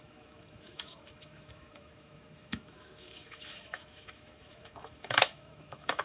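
Paper and craft tools handled on a desk: scattered soft clicks and rustles, with a few louder, sharper ones near the end.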